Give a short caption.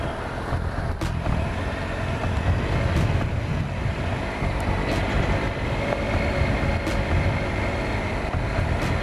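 Triumph Explorer XCa motorcycle's 1215cc three-cylinder engine running with a steady low rumble as the bike rides along a rough dirt track, with frequent short sharp knocks and clicks throughout.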